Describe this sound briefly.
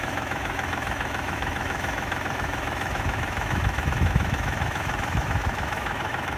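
Kubota L1-225 small diesel tractor engine running.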